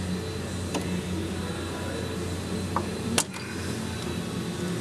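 A steady low mechanical hum, with a few faint clicks and one sharp snap just under three and a half seconds in.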